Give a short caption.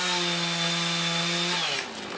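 Two-stroke chainsaw running at full throttle with a steady high pitch.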